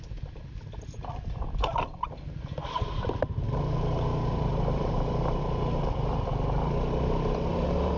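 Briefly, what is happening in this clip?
Small motorcycle engine running.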